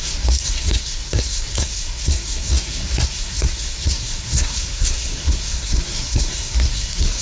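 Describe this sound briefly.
Close-up binaural sound of a reflexology foot massage.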